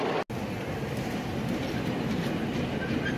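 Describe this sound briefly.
Miniature amusement-park train running along its track, a steady rumble of the small open cars.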